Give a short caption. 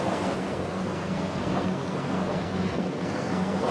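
Outboard-powered boats running fast across open water: a steady low engine drone that rises and falls in pitch a couple of times, over the rush of spray and wake and wind on the microphone.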